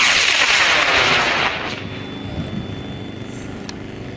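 H135 high-power model rocket motor igniting and burning: a sudden loud hissing roar that starts at once, its tone sweeping as the rocket climbs, and cuts down after about a second and a half to a faint fading tail.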